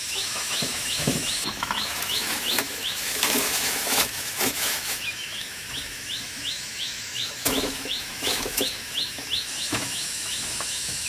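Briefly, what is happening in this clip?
Outdoor woodland ambience.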